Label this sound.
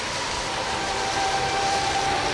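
boat engine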